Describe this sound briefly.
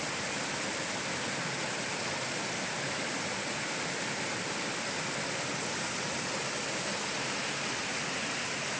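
Small waterfall cascading steadily over rock ledges: a constant, even rush of falling water.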